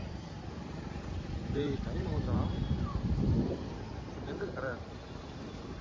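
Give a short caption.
Motorbike ride.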